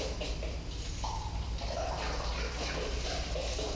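A dog moving about close by: faint scattered footfalls and breathing over a steady low hum.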